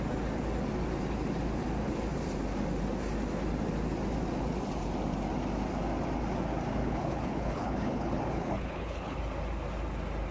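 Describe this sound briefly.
Tractor-driven paddy thresher running steadily: a loud continuous machine noise from the threshing drum over the tractor engine's even low beat.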